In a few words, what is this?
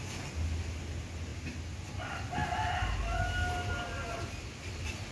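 rooster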